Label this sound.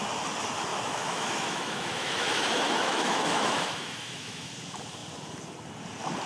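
waves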